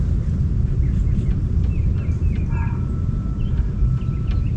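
Steady low rumble of wind on the microphone, with small birds chirping now and then in the background.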